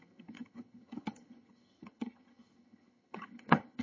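Cloud slime with foam beads being squeezed and kneaded by hand, giving scattered soft clicks and crackles, then one loud smack of the slime against the tabletop near the end.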